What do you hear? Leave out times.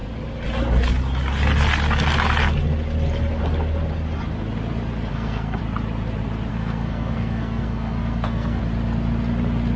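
Off-road truck driving slowly over a gravel dirt trail.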